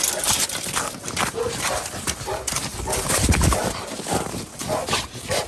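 Uneven crunching of footsteps and dog paws in packed snow, with a low thump about three and a half seconds in.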